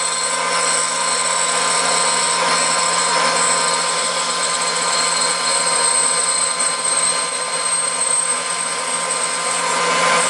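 Bandsaw running steadily while cutting the angled scarf-joint line through a wooden guitar neck blank: an even motor hum under a constant high hiss from the blade.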